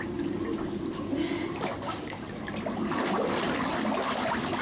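Pool water lapping and sloshing around a swimmer, turning into louder splashing about three seconds in as she stands up and wades through waist-deep water.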